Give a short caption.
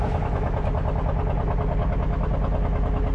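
Fishing boat's engine running steadily while under way, a constant low drone with an even hum that does not change.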